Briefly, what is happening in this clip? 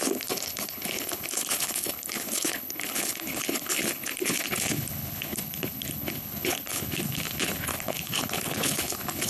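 Taped brown-paper parcel wrapping crinkling and tearing as it is cut open and pulled apart by hand, in irregular crackles with a few louder rips.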